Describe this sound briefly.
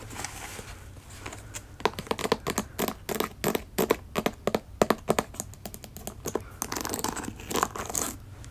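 Long acrylic nails tapping quickly on a jewelled, embroidered fabric boot held close to the microphone, in dense runs of sharp clicks.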